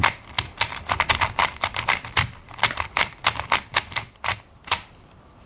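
Stickerless 3x3 Rubik's-type cube being turned quickly by hand: an irregular run of sharp plastic clicks as the layers snap round, stopping about five seconds in.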